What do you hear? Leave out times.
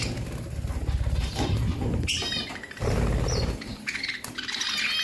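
A flock of caged budgerigars chirping and warbling in short, overlapping calls, with dull low thuds now and then.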